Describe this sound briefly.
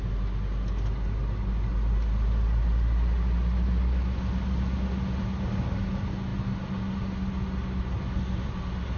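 Car engine and road noise heard from inside the cabin while driving, a steady low rumble.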